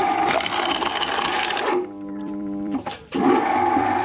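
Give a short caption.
Twin-shaft shredder running with a steady high whine as its cutter blades crush tin cans and other objects, with crunching and scraping over the top.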